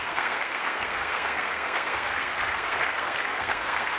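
Audience applauding steadily, a sustained round of clapping from a large crowd.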